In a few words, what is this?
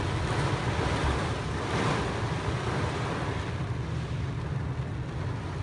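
rain and wind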